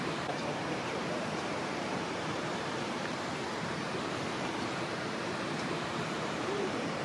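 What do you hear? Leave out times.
A vehicle driving along a road, a steady low rumble of engine and road noise.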